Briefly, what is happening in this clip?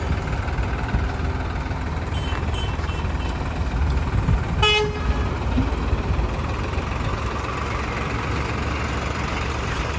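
New Holland 3630 tractor's three-cylinder diesel engine running steadily.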